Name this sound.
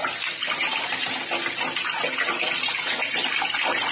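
water tap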